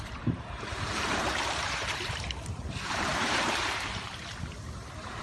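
Small sea waves washing in over a pebble shore, two washes swelling up and fading away, with a third beginning at the end. A low rumble of wind on the microphone runs underneath.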